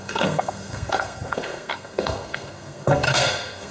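Scattered light knocks and clinks of kitchen utensils, a knife and plate handled on a wooden cutting board, with a louder clatter about three seconds in.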